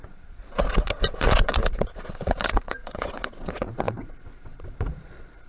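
A rapid clatter of knocks, clicks and scrapes lasting about three seconds, then a few scattered taps: handling noise from the marker, whiteboard and recording device being moved close to the microphone.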